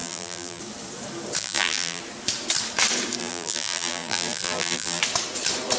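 Paintball markers firing: sharp pops in quick bursts of two or three and single shots at uneven intervals, starting about a second in.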